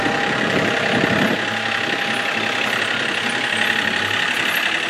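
John Deere compact tractor's Yanmar diesel engine running steadily.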